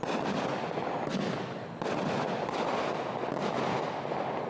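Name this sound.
firework cake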